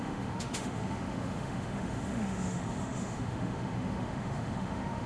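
Tour bus running and rolling slowly, heard from inside the cabin: a steady engine and road rumble, with a thin steady whine above it. A short sharp click sounds about half a second in.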